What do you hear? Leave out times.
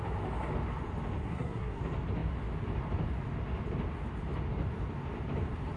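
Cabin noise inside a running N700S Shinkansen car: a steady, dense rumble of the train on the rails, with a faint steady tone above it.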